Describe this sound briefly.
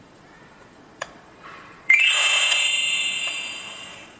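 Touchscreen alarm panel beeping at key presses.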